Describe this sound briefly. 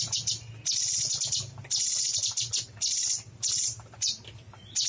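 Caged leafbird (cucak cungkok) giving a run of short, harsh, high calls.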